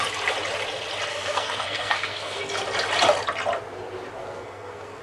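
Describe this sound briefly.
Boiled milk pouring in a steady stream from a plastic jug into a stainless steel pot of ghee-fried rice, splashing.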